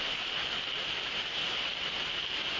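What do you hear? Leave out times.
Rain falling steadily, a loud, even hiss that does not let up.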